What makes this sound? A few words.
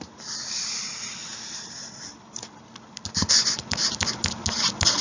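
clicking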